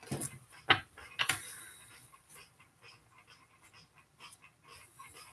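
Three short, sharp knocks about half a second in, roughly half a second apart, then faint rhythmic breathing sounds.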